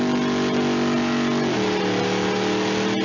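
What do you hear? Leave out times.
Drag-racing Ford Mustang's engine revving at the starting line.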